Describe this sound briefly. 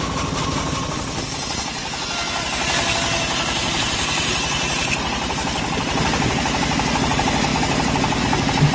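Homemade engine-driven bandsaw mill running steadily as its band blade rips lengthwise through an acacia log.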